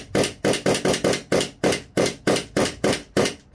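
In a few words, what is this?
gel blaster pistol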